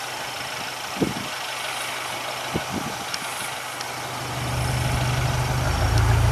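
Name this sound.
rumble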